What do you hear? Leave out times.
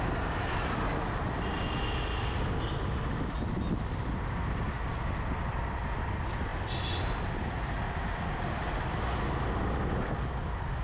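Steady engine and road noise of town traffic heard from a moving motorbike.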